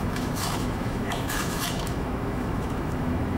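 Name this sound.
desk handling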